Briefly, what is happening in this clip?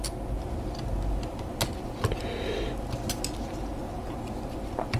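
Scattered small clicks and taps of gloved hands working on an open MacBook Pro logic board, seating flex-cable connectors and handling small parts.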